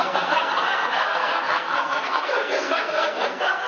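A large crowd of guests laughing together, many voices at once, sustained throughout.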